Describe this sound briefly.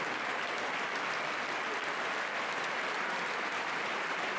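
Large concert audience applauding, a dense, steady clapping from a full hall that holds level throughout.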